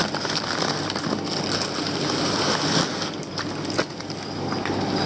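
Plastic fish bags crinkling and rustling as they are handled and lifted out of a styrofoam shipping box, with irregular small crackles and clicks.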